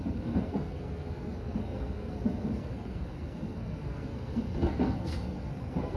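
Electric commuter train running along the track, heard from the driver's cab: a steady low rumble of wheels on rail, with a brief knock about four and a half seconds in.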